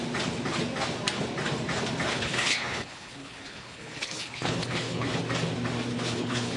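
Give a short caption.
A motor-driven machine running with a steady hum and a rapid clatter.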